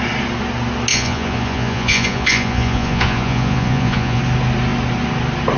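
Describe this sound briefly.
Screwdriver clinking against metal while the ignition pickup coil beside a scooter flywheel is set and tightened.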